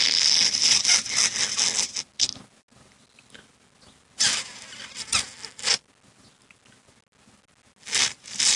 Nearly finished toothpaste recorded with the V8 Sound Card.
OWI, paste, tooth